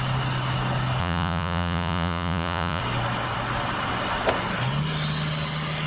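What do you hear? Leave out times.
Toyota 2KD four-cylinder turbodiesel driving at highway speed, heard from inside the cab: a steady engine drone over road noise.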